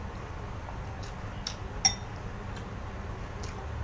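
Close-up eating sounds: scattered soft clicks of chewing and eating. About two seconds in comes one sharp clink with a brief ring, a metal spoon knocking a ceramic soup bowl.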